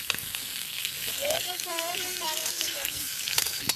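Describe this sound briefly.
Potato pieces frying in mustard oil in an aluminium wok, sizzling steadily, while a metal spatula stirs them and clicks and scrapes against the pan.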